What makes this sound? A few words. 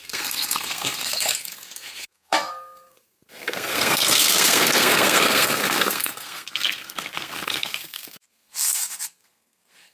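pouring pet food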